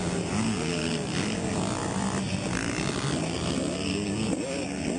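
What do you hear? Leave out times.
Motocross bike engine at race pace, close up over rushing wind.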